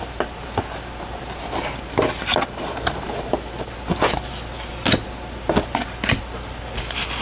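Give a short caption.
Hockey trading cards being handled and slid off a stack one at a time, giving scattered soft clicks and rustles.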